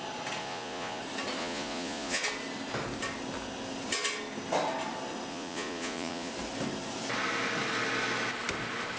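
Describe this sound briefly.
Automatic fish cake making machine running: a steady mechanical drone.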